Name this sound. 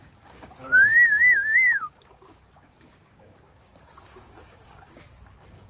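whistle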